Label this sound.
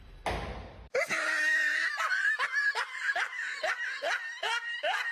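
laughter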